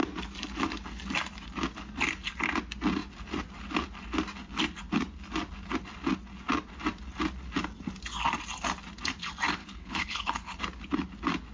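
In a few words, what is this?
ice chewing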